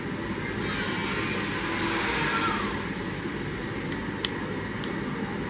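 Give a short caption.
Steady low background rumble and hiss.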